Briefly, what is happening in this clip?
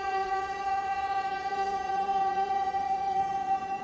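Federal Signal Model 2 rotating outdoor warning siren sounding its full-alert steady tone at full speed: one steady low pitch held throughout, swelling and fading slightly in loudness.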